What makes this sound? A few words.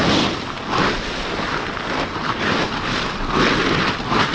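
leaves and tarp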